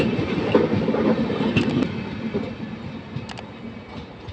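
Passenger train coaches rolling past on the track with their brakes applied, wheels clicking over rail joints a few times; the rumble fades steadily as the train moves away.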